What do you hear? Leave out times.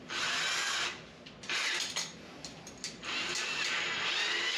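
Drill spinning a stainless steel mix-stir rod in a fermenter of mead must (honey and cold brew coffee), run in short bursts.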